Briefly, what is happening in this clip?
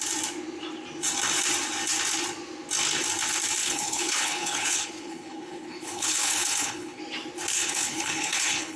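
Stick arc welding on a steel pipe rail.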